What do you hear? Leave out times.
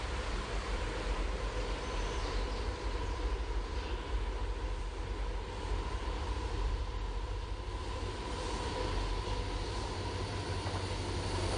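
Pair of diesel locomotives in a helper set, running light, approaching and passing close. Deep engine rumble and a steady hum.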